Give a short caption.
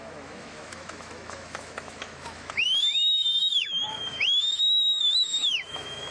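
A person whistling loudly and shrilly.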